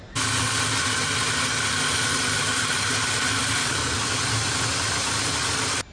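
Power drill clamped upright in a vise spinning a sanding disc, with a small rusty washer held in pliers against it to sand off the rust. The motor and the sanding hiss start abruptly about half a second in, run steadily, ease a little past halfway, and cut off suddenly near the end.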